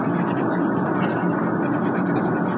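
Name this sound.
pencil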